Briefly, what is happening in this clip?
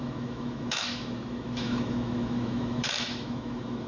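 Canon EOS-1D X Mark II DSLR taking single shots: five sharp mirror-and-shutter clacks at uneven intervals, each one short.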